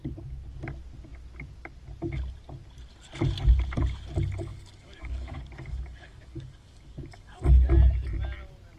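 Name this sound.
fish splashing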